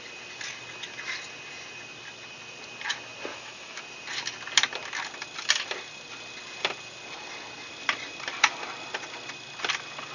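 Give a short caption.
Irregular small clicks and taps of hands handling wires and plastic parts, routing a four-wire bundle under a scale-model dashboard.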